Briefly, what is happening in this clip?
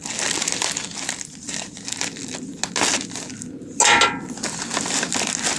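A shipping mailer bag being handled and torn open by hand: crinkling and tearing.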